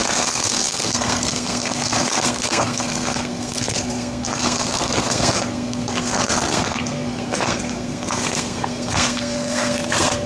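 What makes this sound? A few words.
bubble wrap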